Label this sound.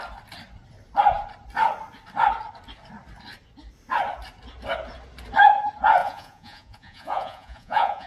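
dog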